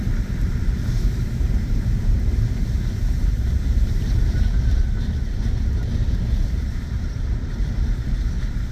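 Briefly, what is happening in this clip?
Ford F-150 pickup truck driving slowly on a dirt road, heard from inside the cab: a steady, low engine and tyre rumble.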